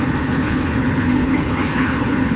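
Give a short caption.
Union Pacific train rolling past, a steady continuous rumble.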